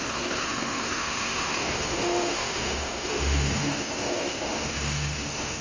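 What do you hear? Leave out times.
Pressure washer running, a steady motor hum under the loud hiss of the high-pressure spray hitting a pickup truck's body.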